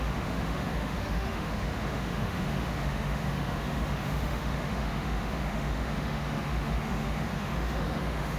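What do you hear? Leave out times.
Steady road noise of a car driving through a road tunnel, heard from inside the cabin: an even, unbroken rumble, heaviest in the low end.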